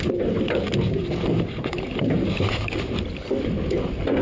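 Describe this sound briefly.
Muffled low rumble of a fishing skiff on the water, with scattered knocks and clicks from hauling and picking a salmon gillnet by hand, all dulled by a waterproof camera housing.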